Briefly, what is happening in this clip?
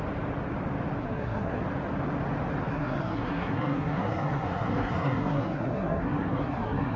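Drone of a passing inland cargo barge's diesel engine.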